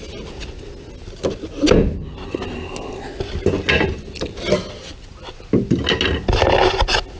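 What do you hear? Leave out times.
Loose wooden chair slats knocking and scraping against each other and the workbench as they are pushed aside by hand. There are a few sharp wooden knocks.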